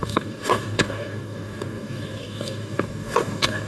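Tennis balls bouncing on a hard court and struck by a racket: two sharp hits of groundstrokes, about two and a half seconds apart, each with lighter ball pops just before and after it.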